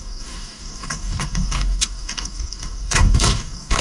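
Handling noise as the old turn signal switch's wiring harness is worked up through the steering column: light rustling and small clicks, then a few sharp clatters about three seconds in and again near the end.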